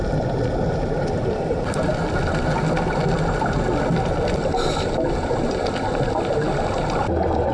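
Muffled underwater noise heard through a GoPro's waterproof housing: a steady low rumble of water. A brighter hiss joins from about one and a half seconds in and drops away shortly before the end.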